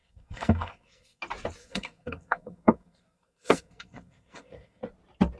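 Plastic clutch-cooling duct being pushed and twisted by hand onto the clutch cover inlet: a string of irregular light knocks, clicks and scrapes of hard plastic.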